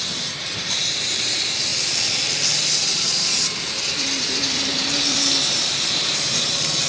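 Steady high rasping and hissing of a power tool at work, with a brief drop in level about three seconds in.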